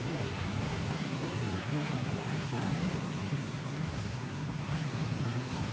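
Steady outdoor background noise: an even rush with a low hum underneath, with no distinct calls or knocks.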